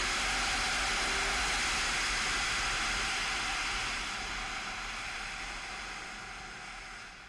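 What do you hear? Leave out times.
Sport motorcycle at full throttle with heavy wind roar on the helmet-camera microphone, the engine note rising.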